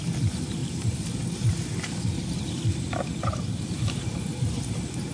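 Frogs croaking in a low pulse repeated about twice a second, with a few faint knocks as a cleaver and green onions are picked up from the chopping block.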